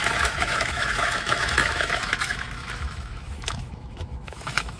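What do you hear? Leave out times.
Steady rushing hiss of air in a car's cabin.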